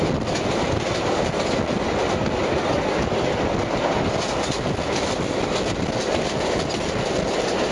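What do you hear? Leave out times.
Subway train running on an elevated line, heard from aboard: a steady rumble with the clickety-clack of wheels over the rail joints.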